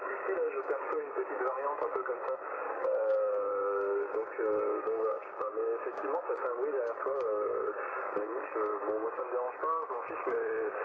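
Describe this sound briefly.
A voice talking steadily, received over a Yaesu FT-450 HF transceiver in upper sideband. It sounds thin and narrow, with no bass or treble.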